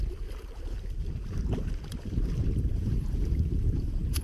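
Wind buffeting the microphone: a steady low rumble, with a few faint clicks near the middle and near the end.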